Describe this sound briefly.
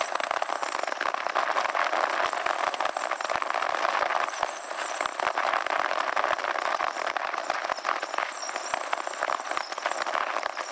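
Motorcycle riding at road speed: steady wind rush and buffeting on the microphone, with a thin, wavering high whine over it.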